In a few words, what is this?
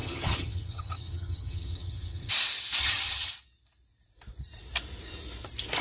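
gas cylinder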